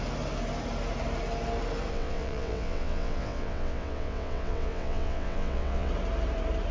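Steady mechanical hum from the 1995 Mercedes E320 Cabriolet, with a faint whine held at a constant pitch and no change in speed.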